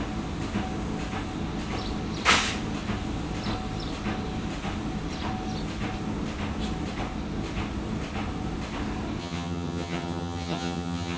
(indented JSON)
{
  "title": "Maribor, Obrezna ulica - metal workshop, punch",
  "date": "2012-05-30 11:58:00",
  "description": "a punch or something similar at work",
  "latitude": "46.56",
  "longitude": "15.62",
  "altitude": "279",
  "timezone": "Europe/Ljubljana"
}